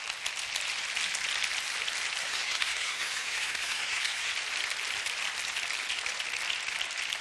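Studio audience applauding steadily after a punchline, the clapping cut off abruptly near the end.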